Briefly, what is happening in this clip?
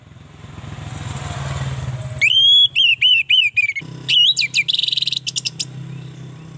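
Caged orange-headed thrush singing in short loud phrases of rapid, repeated, arching whistled notes, about seven phrases with pauses between.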